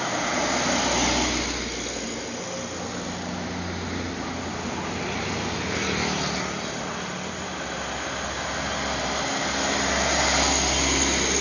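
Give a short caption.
Trucks and cars passing one after another on a road bend: engines running and tyres on the road, each swelling and fading as it goes by, several times.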